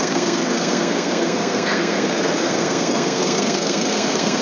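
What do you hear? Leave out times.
Small go-kart engines running as karts lap a track.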